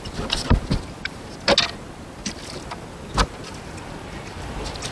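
A few scattered knocks and thumps as someone moves about and handles things at the cloth seat of a pickup's cab: a sharp one just under a second in, a couple more near two seconds, and one about three and a half seconds in.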